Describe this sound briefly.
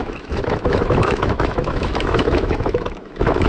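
Kick scooter clattering and rattling over a rough, stony trail.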